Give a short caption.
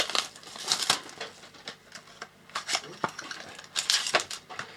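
Wrapping on a sealed trading-card box and its foil pack crinkling and tearing as the box is opened by hand. The sound comes in short, quiet, scattered crackles.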